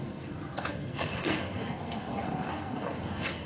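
Five or so light clicks and taps of a plastic protractor being handled and checked, the loudest pair about a second in.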